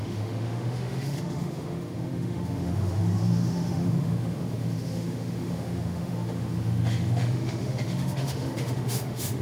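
An engine running with a steady low rumble that swells and eases a little. From about eight and a half seconds in, quick, even scrubbing strokes of a scouring pad on a radiator core's fins.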